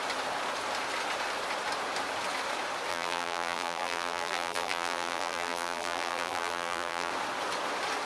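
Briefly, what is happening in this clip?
Steady rain: a dense, even patter with scattered sharper drop ticks.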